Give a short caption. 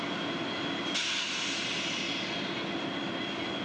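Steady rail-yard train noise: a constant drone and hum from the standing GG1 electric locomotives and the slowly passing freight train.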